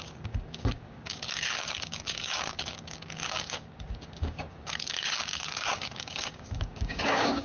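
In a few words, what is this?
card pack wrapper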